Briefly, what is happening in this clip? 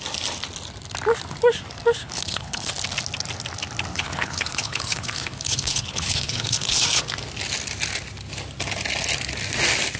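Clear plastic bag of dry cat food crinkling and rustling in several bouts as the kibble is poured out onto the ground.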